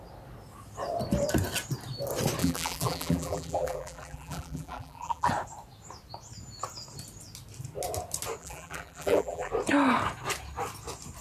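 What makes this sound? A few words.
dog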